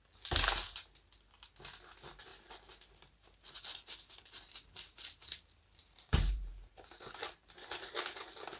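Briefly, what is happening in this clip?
Dry debris and glitter rustling and crinkling as it spills out of a vacuum cleaner's clear dust bin onto a pile on carpet, with a few sharper knocks from the bin.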